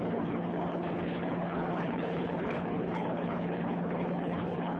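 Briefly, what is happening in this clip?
Mumbai suburban electric local train running, heard from inside the carriage: a steady electric hum over constant running noise.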